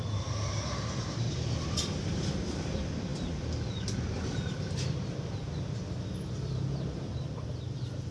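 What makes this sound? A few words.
rooster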